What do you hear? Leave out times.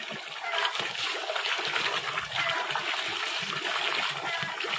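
Water running from a hose into a plastic basin of laundry, splashing as clothes are rinsed and wrung by hand.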